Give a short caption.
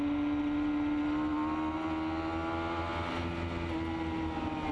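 Racing motorcycle engine heard from onboard at high revs.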